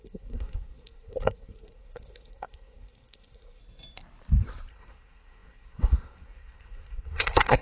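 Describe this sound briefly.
Water sloshing and bubbling around a camera in the sea as it moves between the surface and underwater, broken by irregular sharp knocks and thumps.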